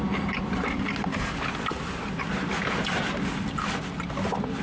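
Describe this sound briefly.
A person biting into and chewing a crispy breaded chicken tender: small crunchy crackles and clicks scattered throughout, over a low steady hum.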